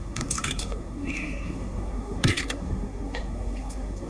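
Small hard-plastic clicks of Lego pieces being handled and a Lego minifigure pressed into place in a Lego car: a few light clicks in the first second, then one sharper click about two and a half seconds in.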